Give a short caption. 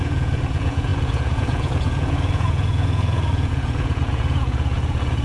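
Motorcycle engine running steadily as the bike rolls slowly along at low speed, the sound dominated by a strong, constant low end.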